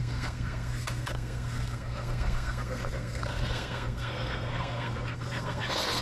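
Dogs panting close by while being petted, with two light clicks about a second in and a short, louder huff of breath near the end.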